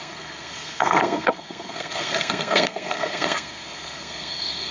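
Agate and jasper rocks being handled on a wooden table, scraping and clacking against each other as one is set down on the pile and another picked up. There are two sharp knocks, about one and a half and three seconds in.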